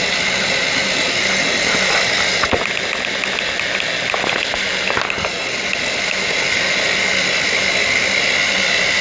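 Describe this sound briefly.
Battery-powered Trackmaster toy train running on plastic track: a steady thin motor whine with runs of rapid, regular clicking.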